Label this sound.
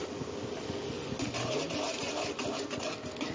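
spoon stirring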